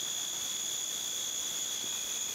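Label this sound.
insects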